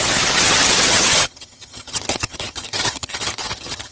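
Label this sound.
belt sander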